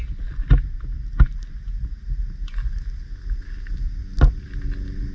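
Low wind rumble on the microphone of a hand-carried GoPro, broken by three sharp knocks, the loudest about a second in.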